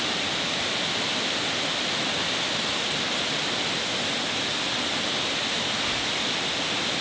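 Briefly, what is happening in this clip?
Water rushing over a small man-made waterfall: a steady, even hiss.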